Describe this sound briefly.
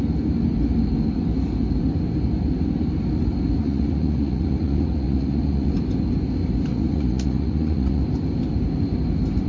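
Jet airliner cabin noise from a seat over the wing: a loud, steady engine and rolling rumble while the plane is on the ground.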